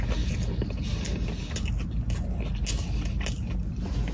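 Close-up chewing of a breaded chicken sandwich: irregular small wet clicks and crunches from the mouth, over a steady low hum.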